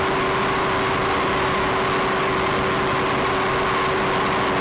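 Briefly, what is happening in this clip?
Microlight trike engine and propeller running steadily in flight, a loud continuous drone with wind rush over the microphone.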